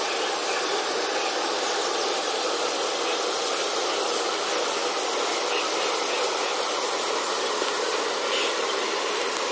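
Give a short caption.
Insects trilling steadily in one continuous high-pitched drone, over an even background hum.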